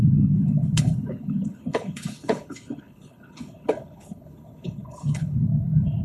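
Car cabin sound while driving: low engine and road rumble that dies away for a few seconds in the middle and then builds back up, with a handful of sharp, irregularly spaced clicks in the quiet stretch.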